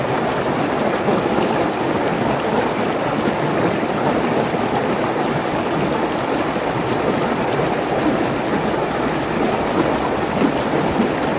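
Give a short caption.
Mountain stream rushing and splashing over rocks in small cascades, a steady, unbroken rush of water.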